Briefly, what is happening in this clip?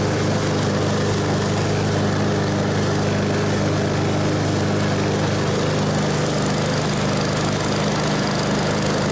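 Honda HRX217 walk-behind lawn mower's engine running steadily at cutting speed while mowing grass, its blade and deck adding a rushing noise.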